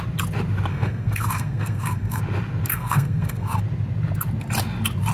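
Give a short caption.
Chunks of soft, powdery ice crunching and crackling in many quick, irregular cracks, over a steady low hum.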